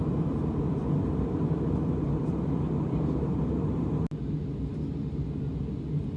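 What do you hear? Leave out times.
Steady low roar inside an airliner cabin in flight: jet engines and airflow heard from a window seat over the wing.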